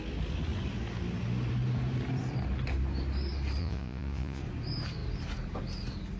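Small birds giving short high chirps, about five in the second half, over a steady low engine hum, with a few light footsteps.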